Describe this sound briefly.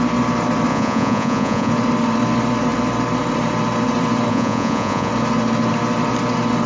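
Metal lathe running at a steady speed with the chuck and workpiece spinning: a constant mechanical hum made up of several steady tones.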